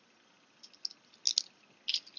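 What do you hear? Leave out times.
Mostly quiet, with a faint tick or two of beads being handled.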